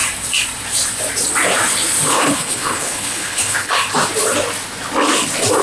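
Hair being rinsed with a handheld shower sprayer over a shampoo basin. Water sprays with a hiss, and fingers work through the wet hair in short, irregular wet squishes.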